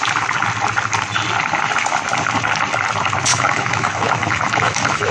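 A large pot of broth at a full rolling boil, bubbling and crackling steadily. A single sharper click sounds about three seconds in.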